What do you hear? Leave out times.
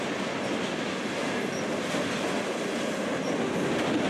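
Manifest freight train's boxcars and covered hoppers rolling past at close range: a loud, steady rumble and clatter of steel wheels on the rails.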